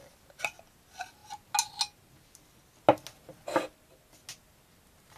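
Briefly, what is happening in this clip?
Plastic clicks and scrapes from a Netatmo outdoor module's end cap being twisted loose and its plastic battery holder slid out of the aluminium tube.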